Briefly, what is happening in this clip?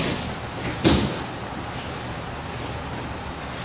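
An aikido partner thrown down and taking a breakfall on the mats.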